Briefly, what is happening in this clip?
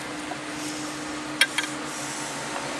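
Chairlift running: a steady mechanical hum from the lift machinery, growing louder as the chair nears the station.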